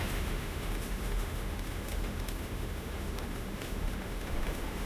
Sestri Levante, Metropolitan City of Genoa, Italie - Rain and thunderstorm and sea at the Bay of Silence
Under an umbrella, in front of the sea. Binaural sound.
Sous un parapluie, en face de la mer. Son pris en binaural.